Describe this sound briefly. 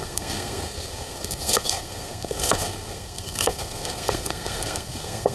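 Kitchen knife cutting lotus root into chunks on a wooden cutting board, the blade knocking sharply on the board about a dozen times at an uneven pace.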